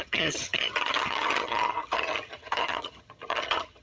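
A loose brake light bulb rattling and clicking around inside a plastic VW Polo rear light cluster as it is tipped and shaken. The bulb has come out of its holder, which is why the brake light doesn't work.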